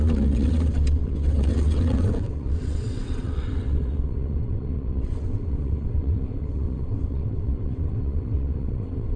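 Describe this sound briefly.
Steady low vehicle rumble heard inside a waiting car's cabin.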